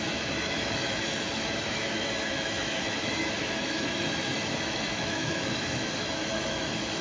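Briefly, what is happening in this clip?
Empty coal cars of a freight train rolling past close by: a loud, steady roar of steel wheels on rail, with steady high-pitched wheel squeal over it.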